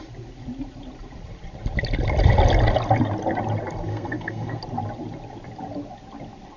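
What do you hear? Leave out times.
Scuba diver breathing through a regulator underwater: a short hissing inhale through the regulator.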